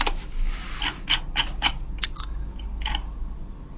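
Irregular light clicking from a computer mouse and keyboard, about ten sharp clicks spread unevenly over the few seconds.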